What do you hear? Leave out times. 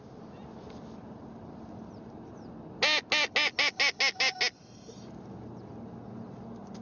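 Hand-blown duck call sounding two runs of quacks.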